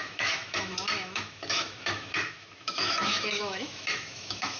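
A metal spoon scraping and knocking around a metal pot, stirring chopped onion, tomato and chile frying in oil, in quick repeated strokes over a steady sizzle.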